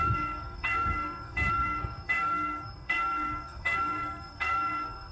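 Railroad level-crossing warning bell ringing in a steady, even ding about every three quarters of a second, each strike fading before the next. It sounds while the crossing's red lights flash and the barrier is down, the warning that a train is approaching.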